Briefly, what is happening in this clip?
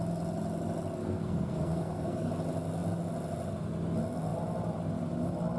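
Engine of a lifted GMC mega truck on tractor tyres running and revving up and down under load as it crawls through a mud hole.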